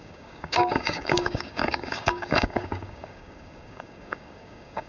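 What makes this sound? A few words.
knocks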